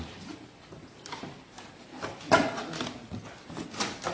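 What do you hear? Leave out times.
Cardboard box and lid being handled and closed: rustling and scraping of cardboard with a series of sharp knocks and taps.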